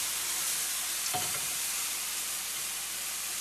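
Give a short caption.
Food sizzling steadily in a nonstick frying pan as it is stirred with chopsticks, with a few light clicks of the chopsticks against the pan.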